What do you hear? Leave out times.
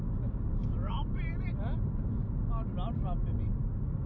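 Steady road and engine rumble inside a moving car's cabin.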